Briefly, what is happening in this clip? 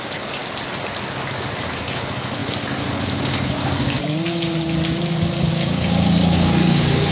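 Heavy nor'wester rain pouring onto a paved road, a steady hiss.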